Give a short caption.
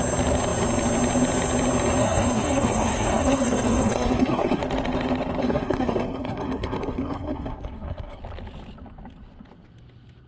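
Electric motor and propeller of an AeroScout RC airplane running steadily with a high whine.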